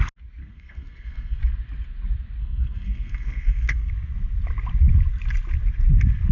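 Low rumble of water slapping against a small boat and wind on the microphone. Irregular splashing grows louder near the end as a hooked black bream thrashes at the surface beside the boat.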